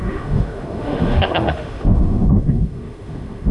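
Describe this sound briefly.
Wind buffeting the microphone in low gusts.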